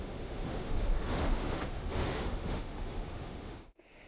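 Road and wind noise inside a moving car's cabin: a steady low rumble with a few swells of hiss, cutting off suddenly just before the end.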